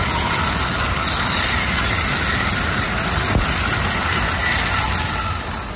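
N700S Shinkansen train running through the station at speed without stopping: a steady rush of wheels on rail and air, with one sharp knock about three and a half seconds in. The sound starts to die away near the end as the tail car goes by.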